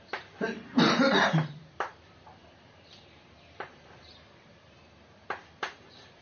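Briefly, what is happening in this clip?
Chalk tapping and scraping on a chalkboard as numbers are written.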